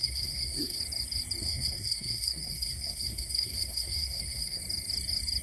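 Chorus of night insects: a steady, high-pitched trill with a fast pulse, over a low rumble.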